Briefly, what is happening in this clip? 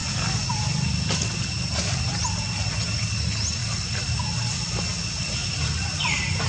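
Outdoor forest ambience: a steady high-pitched drone and a low rumble.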